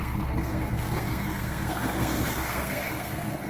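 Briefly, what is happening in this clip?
Motorboat engine running under way, with water rushing in the wake.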